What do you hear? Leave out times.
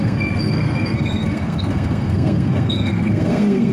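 Motorcycles and scooters riding slowly past in a line, engines running at low revs.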